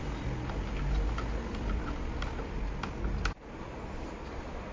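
Light, scattered clicks and ticks as the metal clamp screw of a Chrome No. 9505 table-top pencil sharpener is tightened against the table edge, over a low rumble that drops away abruptly about three and a half seconds in.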